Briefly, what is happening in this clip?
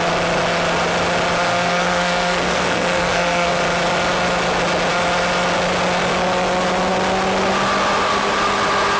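Motorcycle engine running at a steady cruising speed, with wind rushing over the microphone.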